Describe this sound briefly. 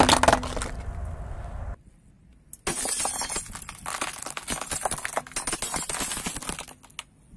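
A car tyre rolling over plastic objects and crushing them, one clip after another, with crackling, creaking and popping.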